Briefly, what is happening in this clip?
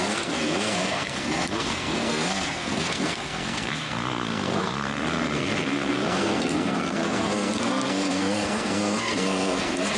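Motocross dirt bike engine heard close from on board, revving up and falling back over and over as the rider works the throttle and gears around the track.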